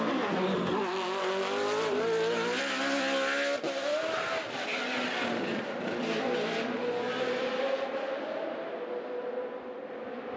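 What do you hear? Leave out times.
Judd racing V8 in a BMW 320 E36 hillclimb car, run hard at high revs. The pitch climbs, drops and climbs again through the gears.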